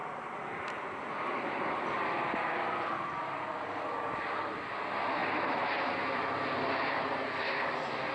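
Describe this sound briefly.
Airbus A400M Atlas's four turboprop engines with eight-bladed propellers droning as the aircraft approaches and passes low overhead, growing steadily louder.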